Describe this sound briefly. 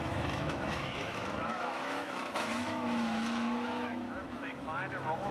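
Two street cars racing side by side at full throttle, their engines revving, the pitch climbing and dropping again as they pull through the gears, with some tire squeal.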